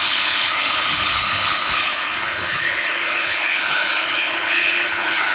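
DNIPRO electric chainsaw-chain sharpener running at speed, its abrasive wheel grinding a saw-chain tooth with a loud, steady whine of several tones. The pitch dips briefly about five seconds in.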